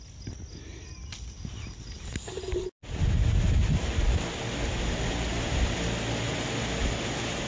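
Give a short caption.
Rain falling on a fabric canopy roof.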